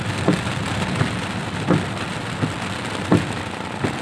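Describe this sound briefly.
Heavy rain on a car's windscreen and body, heard inside the cabin, with the windscreen wipers knocking as they sweep.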